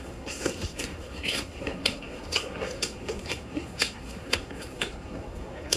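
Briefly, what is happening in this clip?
Close-miked eating sounds: biting and chewing a soft stuffed bun, with many short wet mouth clicks and smacks.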